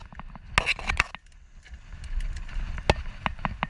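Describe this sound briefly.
Mountain bike rattling and clicking over a bumpy dirt singletrack, with a steady low rumble of tyres and wind under dense, irregular knocks.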